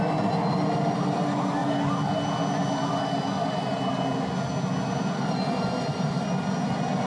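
Steady loud roar from a robot's flamethrower jetting fire, with the rumble and thin whine of other running machines underneath.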